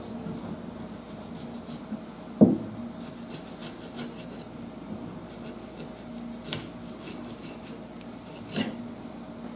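Kitchen knife scraping along a plastic cutting board as the skin is stripped from a black sea bream fillet. There is one sharp knock about two and a half seconds in and two lighter knocks later, over a steady low hum.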